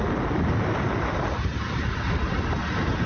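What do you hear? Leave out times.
Strong, steady wind buffeting the microphone, as when filming in the open air while travelling.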